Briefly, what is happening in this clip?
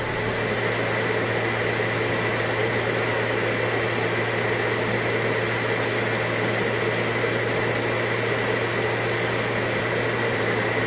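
Canister vacuum cleaner running steadily, a constant rushing noise with a high motor whine.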